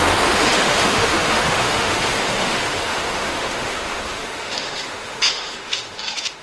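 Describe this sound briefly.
Rushing water of a rocky mountain river, fading out steadily.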